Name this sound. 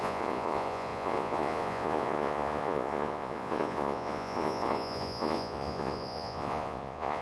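freight train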